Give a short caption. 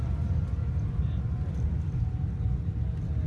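Steady low rumble inside the cabin of a Boeing 787 Dreamliner as it moves along the ground, from the engines and the wheels rolling on the pavement, with a few faint steady tones above it.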